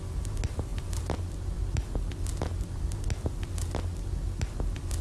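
Old-film crackle effect for a countdown leader: irregular sharp clicks and pops, about one or two a second, over a low hum.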